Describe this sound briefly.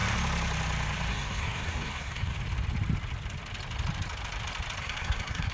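Massey Ferguson tractor engine running.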